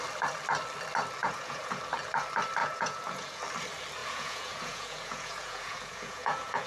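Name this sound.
stirring pot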